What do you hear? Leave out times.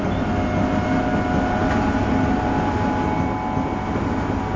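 A 719 series electric train running, heard from inside the driver's cab. A steady rumble of wheels on rail sits under a motor whine that slowly rises in pitch as the train gains speed.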